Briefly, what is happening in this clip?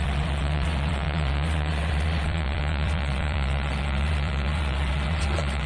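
A steady low hum, like a small engine idling.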